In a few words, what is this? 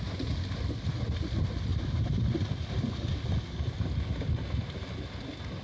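wind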